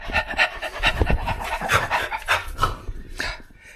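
Rapid, rhythmic panting breaths, several a second.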